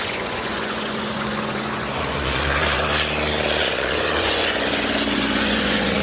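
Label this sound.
aircraft engine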